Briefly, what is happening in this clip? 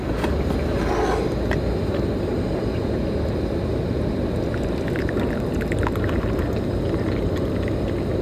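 Steady low roar of a camping gas burner running under a mesh grill, broken by a few brief dropouts, with faint clicks of things being handled.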